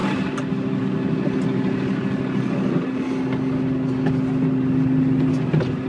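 New Holland LW110 wheel loader's diesel engine idling steadily, with a few light knocks.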